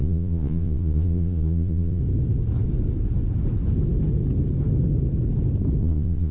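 Steady low rumble from an erupting volcanic vent spattering lava, mixed with wind on the microphone, with a few faint ticks above it.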